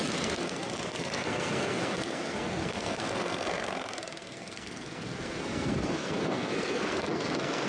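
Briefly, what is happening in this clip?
Intermodal freight train carrying road semi-trailers rolling past at speed: a steady rush of wheels on rail and wagon noise.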